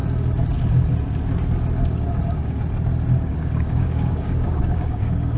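Boat's outboard motor running steadily while under way, a steady low drone.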